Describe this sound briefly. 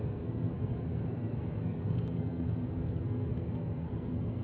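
Cabin noise of a high-wing propeller airliner taxiing after landing: a loud, steady engine and propeller drone with an even low hum.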